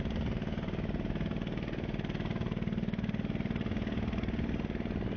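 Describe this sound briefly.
Boat engine running steadily as the boat moves across the water.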